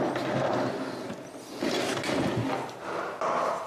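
Handling knocks and clunks as a wet-dry vacuum cleaner and its hose are moved about on a scaffold platform, with rustling between them; the loudest knock comes about three and a half seconds in.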